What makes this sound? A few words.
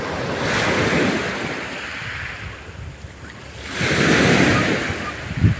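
sea waves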